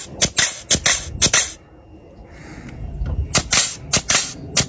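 Hand grease gun being pumped into the zerk fitting of a control arm's SuperFlex joint: a quick run of about half a dozen sharp clicks and pops, a pause of about two seconds, then another such run.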